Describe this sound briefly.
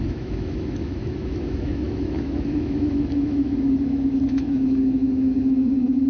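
Airliner cabin noise while taxiing: the jet engines' steady low rumble and hum.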